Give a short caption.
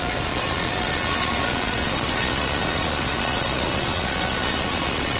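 Antique sawmill running.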